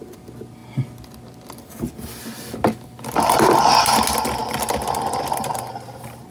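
Plastic clicks from the Sound Strike Baryonyx Grim toy as its head is thrashed about. A little past halfway a sharp click sets off a recorded roar from the toy's sound box, which fades over about three seconds.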